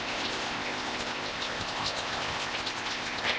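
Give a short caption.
Steady rain falling.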